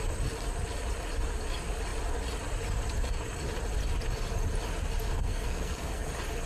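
Wind rumbling on the microphone with tyre and road noise from a city bicycle being ridden along at a steady pace.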